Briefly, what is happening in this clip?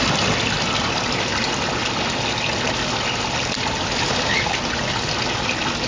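Water splashing and trickling steadily from a small stone waterfall spout into a garden pond.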